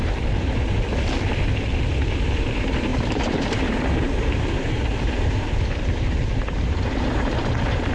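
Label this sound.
wind noise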